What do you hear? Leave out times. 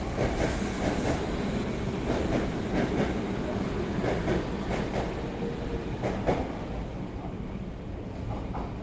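Osaka Midosuji Line subway train pulling out of the station.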